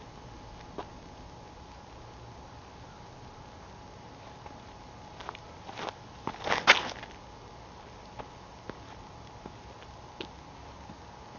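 A few footsteps and a short scuffing burst from a person stepping into a backhand disc golf throw on a paved driveway, the loudest moment about six and a half seconds in. Otherwise a quiet background with a faint steady tone and a few isolated clicks.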